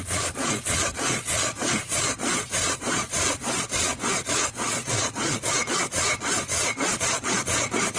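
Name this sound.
handsaw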